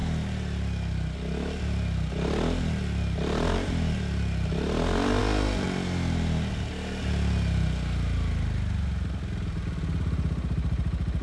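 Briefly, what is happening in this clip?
Yamaha XMAX 250 scooter's single-cylinder four-stroke engine running through a Krace aftermarket exhaust, revved in place.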